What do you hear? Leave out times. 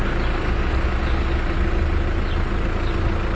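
Train rolling slowly into a station.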